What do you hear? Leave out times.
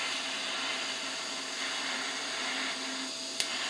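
TIG welding arc on steel.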